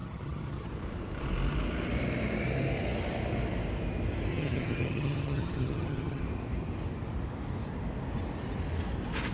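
Road traffic on a city street: a steady low rumble with a passing vehicle swelling up from about one and a half seconds in, and a few sharp clicks near the end.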